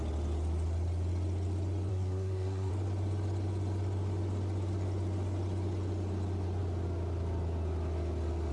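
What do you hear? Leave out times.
Helio Courier's geared Lycoming GO-480 engine running with the propeller turning as the plane taxis, heard from a camera on the engine cowling close to the propeller.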